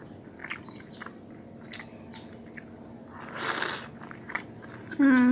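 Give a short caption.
Close mouth sounds of eating fried pempek pangsit (fish-cake wonton) dipped in cuko sauce.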